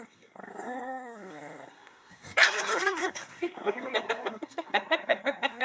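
Small Chihuahua-type dog snarling and growling, then, from about two and a half seconds in, breaking into a fast run of short growling yaps, several a second: an angry warning at being approached.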